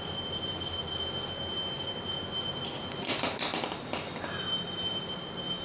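Hands lifting and sectioning long hair: a short cluster of clicks and rustles about three to four seconds in, over a faint steady hiss.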